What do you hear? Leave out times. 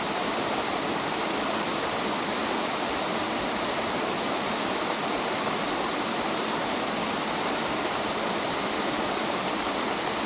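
Waterfall cascading down stepped ledges of layered rock, a steady, unbroken rush of falling water.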